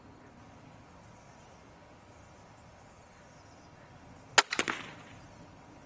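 Wicked Ridge NXT 400 crossbow fired once, about four and a half seconds in: a single sharp crack of the string release, followed by a quick rattle of smaller cracks that dies away within half a second.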